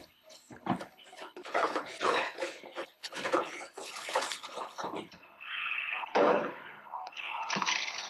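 Indistinct voices talking, with a sharp knock about six and a half seconds in.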